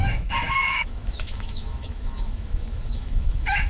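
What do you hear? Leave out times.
Rooster crowing.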